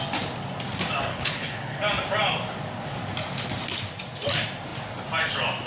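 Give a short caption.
Scuffling and sharp scratching clicks as a small dog paws and scrabbles at a person during rough play.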